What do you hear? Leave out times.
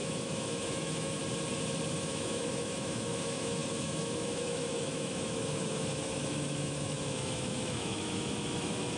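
Motors and propellers of a 5-inch FPV quadcopter whining steadily over a rush of air, heard from on board the quad.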